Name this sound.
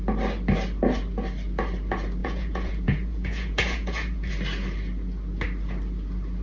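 spatula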